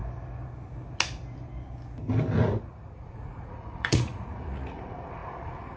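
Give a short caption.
Hands handling a plastic USB-to-SATA adapter and its power adapter and cables.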